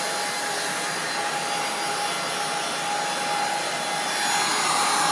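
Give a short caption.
Handheld electric heat gun running.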